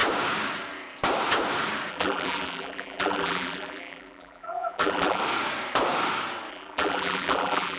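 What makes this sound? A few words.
handgun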